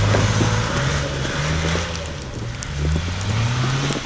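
Kia SUV's engine revving up and down in repeated surges as its tyres spin and churn through deep snow, struggling for grip.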